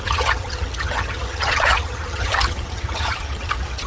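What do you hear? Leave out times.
Bubbling, trickling water, heard as a string of short irregular bubbly pops over a steady low hum.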